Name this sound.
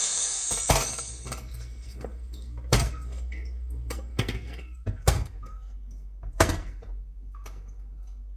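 tap water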